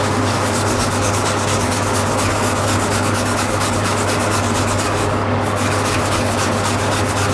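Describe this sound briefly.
Peeled Japanese mountain yam (yamaimo) being grated on a plastic grater: quick, regular back-and-forth rasping strokes.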